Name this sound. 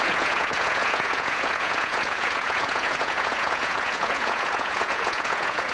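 audience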